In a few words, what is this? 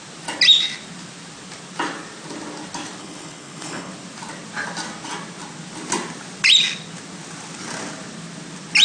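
canary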